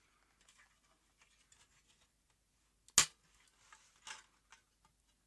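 A thin plastic insulating sheet being slid off a monitor's power supply assembly: faint rustling and light ticks, with one sharp click about three seconds in and a short rustle a second later.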